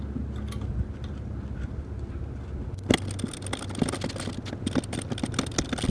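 Ratcheting hand driver clicking rapidly from about two and a half seconds in, as a small Loctited bolt is run in hand tight on the stator wire bracket in an ATV crankcase cover. Before that, a few light clicks of the bolt and the tool being handled.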